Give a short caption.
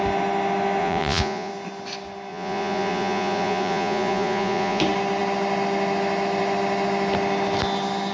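A steady electrical hum, with a few sharp clicks and taps over it.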